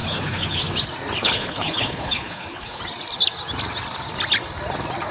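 A flock of house sparrows chirping: many short, scattered chirps, overlapping at times.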